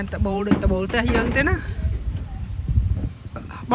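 A person talking through the first half, then a pause filled with a low rumbling noise before talking starts again at the very end.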